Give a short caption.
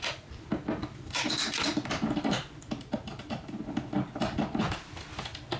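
Screwdriver turning out the screws of a plastic light switch cover plate.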